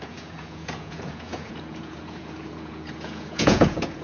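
A steady low hum over faint background noise, with a brief loud rush of noise about three and a half seconds in.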